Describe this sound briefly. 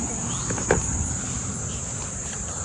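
Steady high-pitched chorus of crickets.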